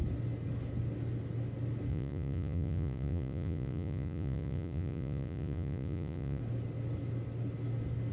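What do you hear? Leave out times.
Steady low mechanical hum of a running machine, unchanging throughout, with faint steady higher tones over it and a few small clicks.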